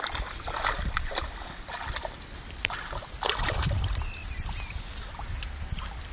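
English bull terrier wading through shallow creek water, with irregular splashing and sloshing. Wind rumbles on the microphone, loudest about three and a half seconds in.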